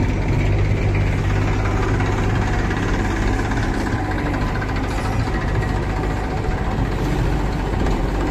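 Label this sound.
tractor engine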